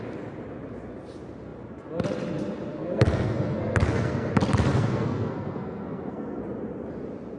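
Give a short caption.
A football being kicked and hitting hard surfaces in a large, echoing covered court: over a dozen sharp thuds at irregular intervals, each ringing out in a long reverberant tail.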